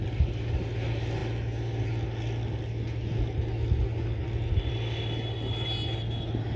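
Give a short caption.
Steady low drone of a boat engine running throughout.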